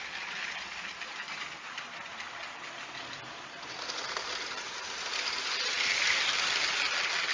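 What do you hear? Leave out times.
Plastic LEGO trains running on plastic LEGO track, a steady rattling hiss of wheels rolling over the rails.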